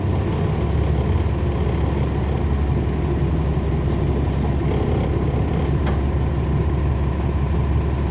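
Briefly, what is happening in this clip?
Heard from on board a NABI 40-foot transit bus, its Cummins ISL9 straight-six diesel engine running in slow traffic.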